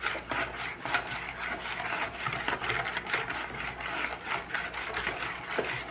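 A utensil beating eggs, sugar and melted butter by hand in a plastic mixing bowl: quick, even strokes that click and scrape against the bowl, stirring until the sugar dissolves.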